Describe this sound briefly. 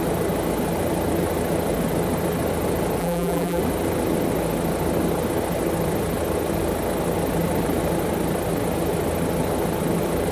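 Aircraft engine running steadily in flight, heard from inside the cabin: an even, unchanging hum.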